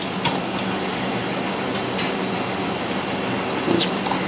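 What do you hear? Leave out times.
Small clicks and taps from hands handling a tube of plumber's faucet valve grease and the plastic agitator parts.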